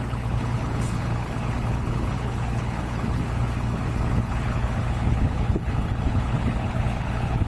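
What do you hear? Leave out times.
The engine of a crawler-mounted winch rig running at a steady idle.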